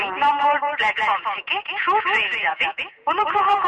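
Speech only: a recorded Indian Railways station announcement, the voice sounding narrow and telephone-like, with a short pause about three seconds in.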